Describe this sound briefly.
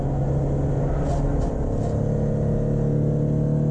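Peugeot 306 S16's 2.0-litre 16-valve four-cylinder engine running hard at high revs, its pitch climbing slowly through a long pull.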